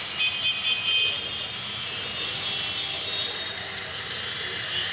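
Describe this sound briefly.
Dry pigeon-feed grains (maize, peas and wheat) rustling as a hand stirs through the pile, over a steady background rumble.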